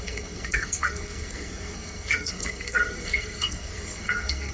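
Hot water trickling and dripping from a glass tumbler into an empty glass baking dish: faint, scattered drips and small plinks.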